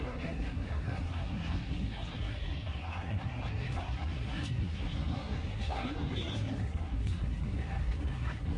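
A passenger train running along the track, heard from inside the carriage at an open window as a loud, steady low rumble. Voices are faint behind it.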